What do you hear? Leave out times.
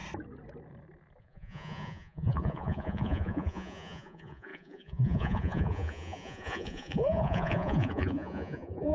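Scuba diver breathing underwater through a regulator, heard close up.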